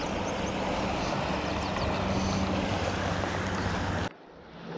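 Steady rush of flowing river water close to the microphone. It cuts out abruptly about four seconds in, then fades back up.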